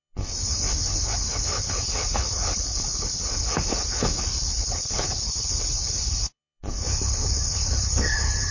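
Steady high-pitched drone of insects, with a run of soft clicks and crunches as a large knife cuts through raw jackfruit. The two sharpest cuts come about three and a half seconds in. The sound drops out twice briefly, near the start and past the middle.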